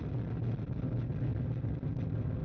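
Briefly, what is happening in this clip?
Ariane 5 rocket roaring in its climb just after liftoff: the Vulcain core engine and two solid boosters make a deep, steady rumble with a dense crackle over it.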